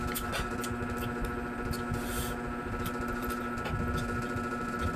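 Close-up eating sounds: chewing, with scattered light clicks of wooden chopsticks and a brief soft hiss about two seconds in, over a steady low hum.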